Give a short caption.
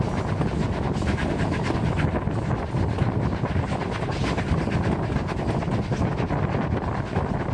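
Narrow-gauge steam train heard from an open coach window while under way: a steady rumble and many short clicks from the wheels on the rails, with the coal-fired locomotive working ahead.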